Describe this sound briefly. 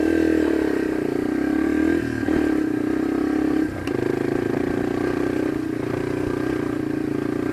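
Yamaha dirt bike engine running under varying throttle on a rough trail.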